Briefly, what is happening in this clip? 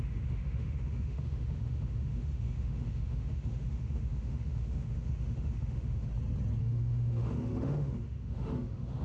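Car engine running with a loud, deep exhaust rumble.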